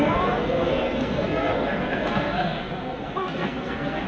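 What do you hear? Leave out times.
Busy badminton hall.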